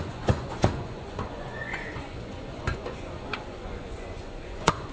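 Cleaver chopping on a wooden chopping block, sharp single knocks: three quick ones in the first second, then a chop every second or so, with two louder ones near the end.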